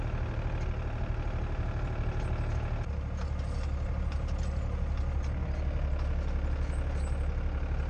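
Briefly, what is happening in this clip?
Tractor engine running steadily, heard from inside the cab while it pulls a rotary hay rake through the field.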